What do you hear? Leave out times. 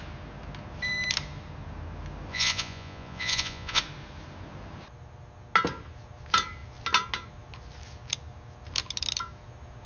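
Ratcheting torque wrench and metal hand tools on an engine block: a dozen or so sharp metallic clicks and clinks at irregular intervals, some with a brief ring, over a steady low factory hum.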